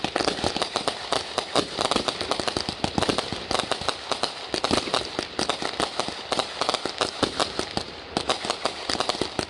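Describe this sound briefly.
Consumer fireworks going off in dense succession: a continuous mass of rapid pops, bangs and crackling bursts with no pause.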